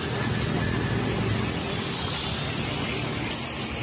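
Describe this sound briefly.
Road traffic.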